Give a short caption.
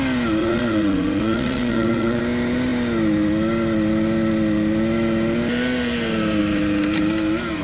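Two-stroke chainsaw cutting through a felled tree trunk, running at high revs with the pitch sagging and recovering as the chain bites into the wood. It eases off a few times.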